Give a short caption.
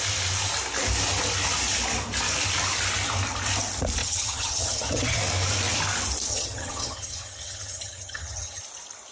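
Handheld shower sprayer running, water spraying onto a dog's coat and splashing into the bath water.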